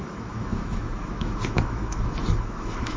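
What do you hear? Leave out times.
Rubber grommets being pressed into a carbon-fibre drone frame with a small hand tool: soft handling noise with a few scattered light clicks.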